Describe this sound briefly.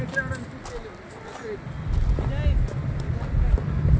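Low wind rumble on the microphone.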